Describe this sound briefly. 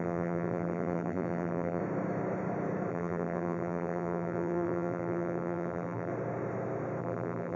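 Diesel local train running steadily, heard from inside the passenger compartment: a continuous low engine hum under the rumbling running noise of the moving train.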